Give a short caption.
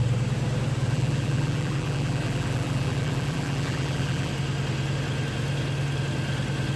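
Jacobs R-755 seven-cylinder air-cooled radial aircraft engine idling steadily.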